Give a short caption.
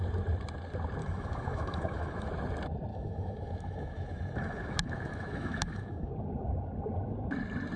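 Muffled underwater noise from a camera beneath the surface: a steady low rumble with air bubbling out of Sea Trek diving helmets.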